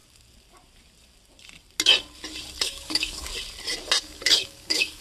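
Steel spoon stirring dry-roasted peanuts, dal and red chillies in a black iron kadai, scraping and knocking against the pan in quick strokes about three a second. The stirring starts suddenly about two seconds in.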